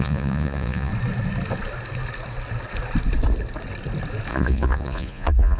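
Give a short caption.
Underwater sound on a scuba dive.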